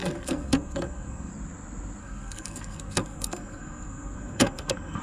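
Irregular small clicks and rattles of fibre-optic drop cables and plastic connectors being handled and fitted into a splitter inside a cable cabinet, with a faint steady high tone throughout.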